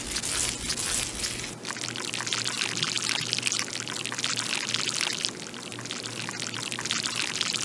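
Soft, crackly trickle of water, a steady fine fizz of tiny ticks that eases a little about five and a half seconds in.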